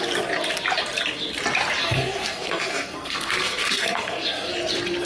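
Raw chicken pieces being rubbed and turned by gloved hands in a liquid marinade in a stainless steel bowl: wet squelching and sloshing with irregular small splashes and clicks.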